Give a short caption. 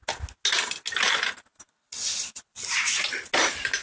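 Metal car parts and tools being handled: irregular clinks and knocks with short bursts of scraping and rustling.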